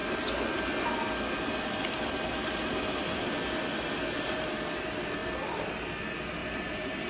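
XWOW R2 robot vacuum and mop running in sweeping and mopping mode on tile, a steady motor-and-fan hum with a faint steady whine.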